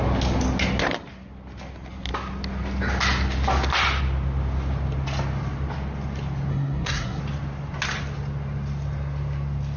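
Footsteps on concrete and debris, with scattered irregular clicks, over a steady low engine-like hum. A louder noise cuts off at a sharp click about a second in.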